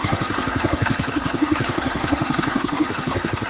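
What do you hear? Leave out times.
Stationary engine running steadily with a regular beat, driving a belt-driven circular saw table that is ripping mahogany boards.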